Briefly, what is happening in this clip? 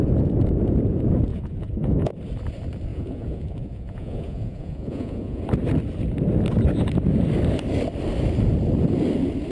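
Wind rushing over a GoPro's microphone as a snowboarder rides downhill, with the board scraping over packed snow.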